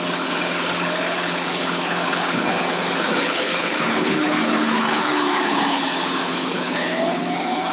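An engine running steadily under a noisy bed, with a swell of hiss about three and a half to five and a half seconds in and a rising whine near the end.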